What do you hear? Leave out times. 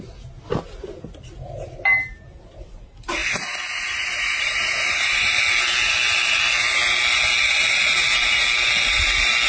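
A few scattered clicks and knocks.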